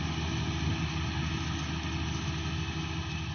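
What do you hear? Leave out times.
Kubota DC-35 mini combine harvester running steadily at work.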